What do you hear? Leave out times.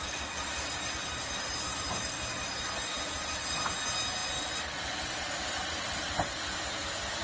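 40-inch vertical log band saw running and cutting a log as the manual carriage rolls along its steel rails, a steady harsh mechanical noise.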